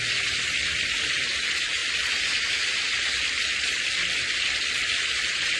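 Steady, even hiss with nothing else in it: tape noise from an old VHS recording.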